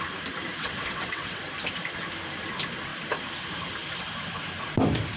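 Steady hiss of rainwater, with faint ticks of drips and one sharp knock about five seconds in.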